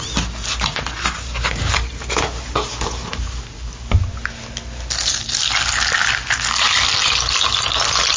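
Paper milk carton being handled and its top worked open, with crinkling and scattered clicks. About five seconds in, milk starts pouring from the carton onto crisp cereal flakes in a mug: a steady splashing hiss with crackling.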